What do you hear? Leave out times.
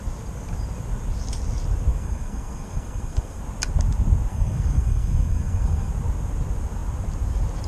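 Water lapping and sloshing against a kayak hull under a steady low rumble, with scattered small clicks.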